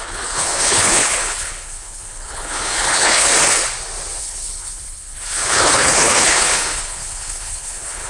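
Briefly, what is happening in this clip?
Small, gentle waves breaking and washing up a sandy beach.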